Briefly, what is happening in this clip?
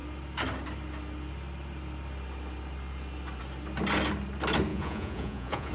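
JCB JS130 tracked excavator's diesel engine running steadily while the boom, arm and bucket are worked.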